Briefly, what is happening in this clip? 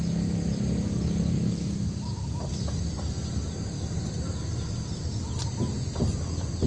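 Rural outdoor ambience.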